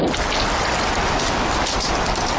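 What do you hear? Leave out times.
Surf washing over a rocky shore. It starts as a muffled churn of water.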